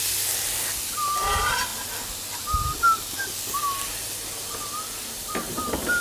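Diced shallots sizzling in butter in a stainless steel pan, the sizzle fading after about a second. Short high whistling chirps repeat through the rest, with a dull thump and a few sharp clicks near the end.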